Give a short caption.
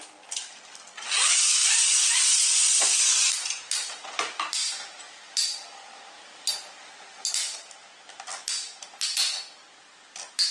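Two metal battle tops spinning in a plastic stadium.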